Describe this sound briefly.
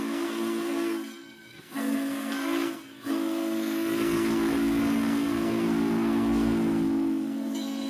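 A steam locomotive's three-chime whistle, a T&P-style chime, blows four blasts of one steady chord: long, long, short.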